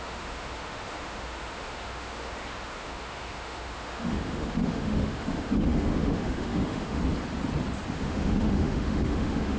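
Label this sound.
thunderstorm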